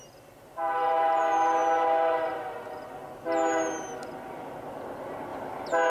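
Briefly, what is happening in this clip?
Approaching diesel freight locomotive's multi-chime air horn sounding a grade-crossing signal: a long blast, a short one.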